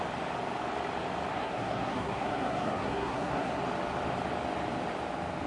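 An engine running steadily at constant speed, a continuous drone with no change in pitch.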